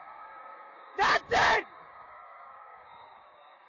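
A sports announcer yelling in celebration: two loud, clipped shouts about a second in, over steady crowd noise in a gym that fades toward the end.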